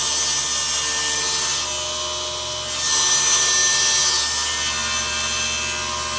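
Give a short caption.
Table saw running and cutting a sheet of plywood.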